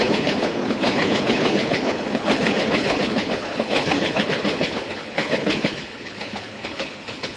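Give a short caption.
An electric train passes close by, its wheels rumbling with a rhythmic clickety-clack over the rail joints.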